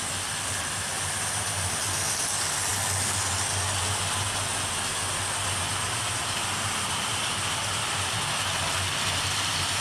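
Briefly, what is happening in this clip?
00 gauge model trains, among them a Bachmann V2, running on the track.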